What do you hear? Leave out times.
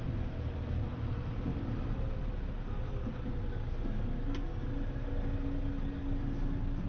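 CASE Luxxum 120 tractor's four-cylinder diesel engine running steadily, heard from inside the cab.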